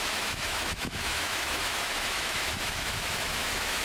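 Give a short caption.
Torrential downpour with strong gusting wind: a dense steady rush of rain, with the wind buffeting the microphone in a low rumble.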